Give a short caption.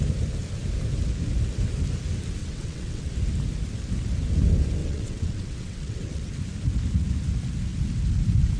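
Thunder rolling over steady rain.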